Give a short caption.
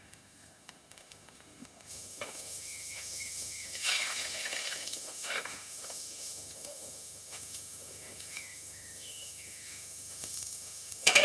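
Wood fire crackling and popping in a metal fire box, many sharp pops in quick succession.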